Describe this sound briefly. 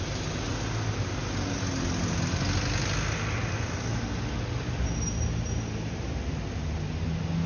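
Steady low background rumble.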